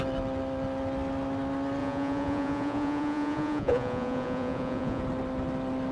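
Kawasaki ZX-25R inline-four engine pulling under way, its note rising slowly, then dropping sharply with a quick upshift from third to fourth gear about three and a half seconds in and holding steady after. Wind rumbles on the microphone throughout.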